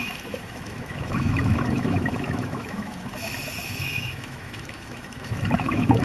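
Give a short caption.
A scuba diver's regulator breathing underwater.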